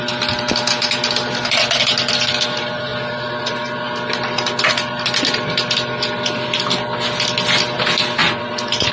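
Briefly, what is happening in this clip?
Scattered light clicks and taps over a steady hum, the clicks bunching into quick flurries in places.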